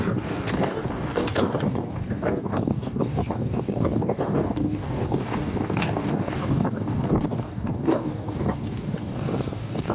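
Wind buffeting the microphone of a bike-mounted action camera at race speed, over the steady noise of knobby cyclocross tyres rolling over bumpy grass and mud, with the bike rattling and clicking over the bumps throughout.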